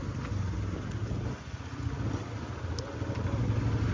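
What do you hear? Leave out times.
Motorcycle engine running steadily with a low rumble as the bike rides off.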